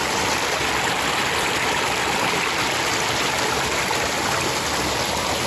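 A shallow, rocky mountain stream runs over and around stones and mossy rocks, making a steady rush and babble of water.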